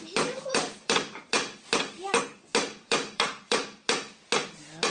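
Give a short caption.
A small wooden-handled hammer driving a nail into a thin wooden board.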